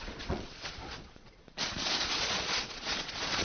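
A cardboard shoebox lid is handled, with a light knock about half a second in. Then, from about one and a half seconds in, tissue paper inside the box rustles and crinkles steadily as it is pulled open.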